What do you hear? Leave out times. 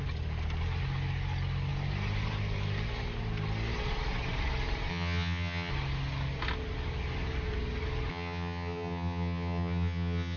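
A 4x4's engine running under changing throttle on a rough dirt trail.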